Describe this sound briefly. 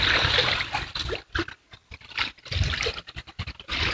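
Seawater lapping and trickling against the shore rocks, a steady wash broken by several brief silent gaps.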